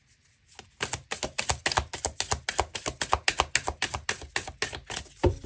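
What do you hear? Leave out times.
A deck of cards being shuffled in the hands.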